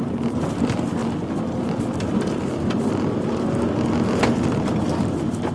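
Hail pelting a moving car: a dense, irregular patter of hits on the body and windscreen over steady engine and road noise, with one sharper hit about four and a half seconds in.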